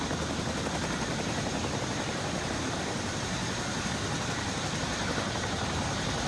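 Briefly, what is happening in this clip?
CH-47 Chinook twin-turbine, tandem-rotor helicopters running on the ground, their rotors turning. The rotor and engine noise is loud and steady, with a thin high whine above it.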